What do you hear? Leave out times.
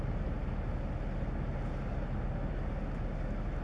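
Ship's engines running, a steady low drone that does not change.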